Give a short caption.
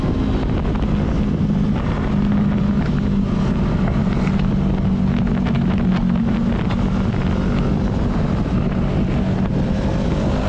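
Honda CB500F's parallel-twin engine running at road speed, its pitch dipping and rising gently with the throttle through the bends. Heavy wind rush on the microphone.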